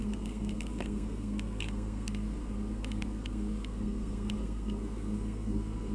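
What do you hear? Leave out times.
Steady low hum and running noise of an unmodernized 1965 EN57 electric multiple unit, heard from inside the carriage as it moves slowly, with scattered faint clicks.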